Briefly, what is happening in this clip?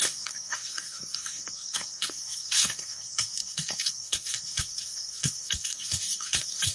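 Bamboo shoot sheaths being snapped and torn off by hand.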